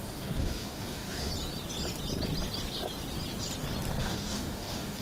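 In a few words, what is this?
songbird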